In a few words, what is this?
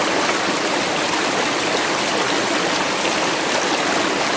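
stream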